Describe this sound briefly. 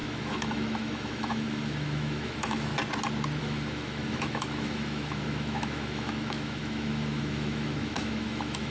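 Scattered light metallic clicks and taps as a small keeper clip is worked onto the throttle linkage of a Ford two-barrel carburetor, over a steady low background hum.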